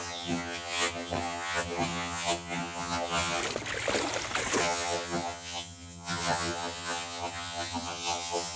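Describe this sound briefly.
Dogs wading and swimming through shallow creek water, with irregular splashing and sloshing over a background of trickling water.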